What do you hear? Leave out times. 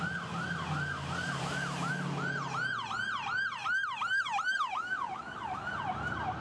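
Fire-department emergency vehicle sirens with a truck engine rumbling underneath. The siren runs a rapid yelp for most of the time.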